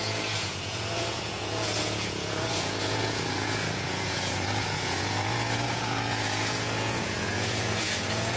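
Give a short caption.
Two petrol brush cutters running while cutting grass and weeds, their small engines droning steadily with the pitch rising and falling as the throttle and cutting load change.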